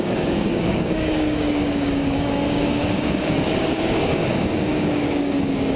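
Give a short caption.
Sport motorcycle engine heard from the rider's helmet, its revs falling and rising again and again as the bike slows for corners and accelerates out, over a constant rush of wind and road noise.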